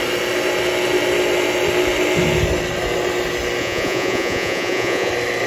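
Milwaukee electromagnetic drill press's electric motor running steadily, free-spinning without drilling, a steady whine over an even whir.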